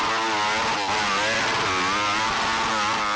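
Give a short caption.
Off-road motorcycle engines revving hard on a steep hill climb, pitch rising and falling again and again as the throttle is worked.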